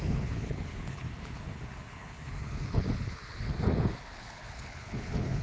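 Wind buffeting the microphone in gusts: an uneven low rumble that swells strongest about three and four seconds in.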